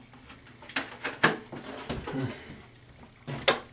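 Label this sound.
handling noise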